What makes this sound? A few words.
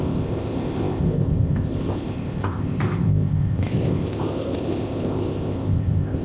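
vehicle engine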